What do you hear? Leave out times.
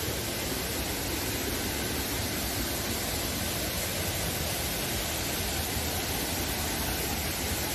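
Steady, unbroken rush of the Benang Kelambu waterfall, water cascading and flowing in a constant even hiss.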